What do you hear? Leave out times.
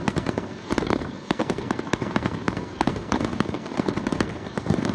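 Aerial fireworks going off: a string of sharp bangs over a dense, continuous crackle from the bursting gold shells.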